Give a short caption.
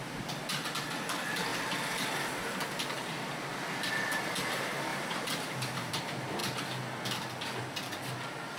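Fast typing on a computer keyboard, a dense, uneven patter of key clicks at a speed of about 56 words a minute.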